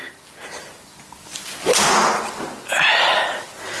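A golf swing off a hitting mat: the club strikes the ball about two seconds in, a sudden hit that fades over about half a second, followed about a second later by a second, shorter burst of noise.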